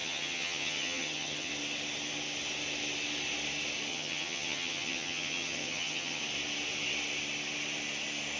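Steady mechanical hum and hiss of a running machine, such as a fan or motor, with no change in level.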